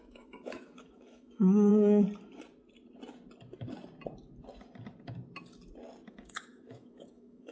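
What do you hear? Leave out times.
A person chewing a spoonful of food with soft wet mouth clicks and smacks.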